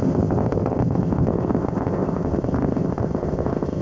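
Wind buffeting the microphone: a steady rumble with a fine, constant crackle.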